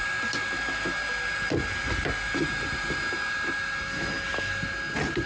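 Sharp plastic clicks and knocks from a car's bumper cover and its plastic trim clips being prised and pulled loose with a screwdriver. There are about six clicks, the loudest about one and a half seconds in, over a faint steady high whine.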